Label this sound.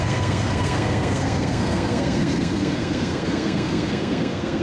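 freight train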